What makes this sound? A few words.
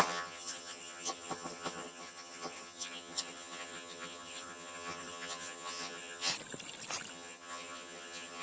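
insects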